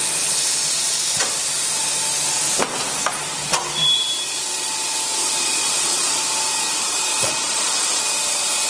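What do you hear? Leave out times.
Komfi Amiga thermal laminator running.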